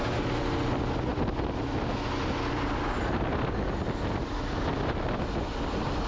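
Kenworth T800 dump truck's Cummins X15 diesel engine running at a steady cruise, heard from inside the cab together with steady road noise.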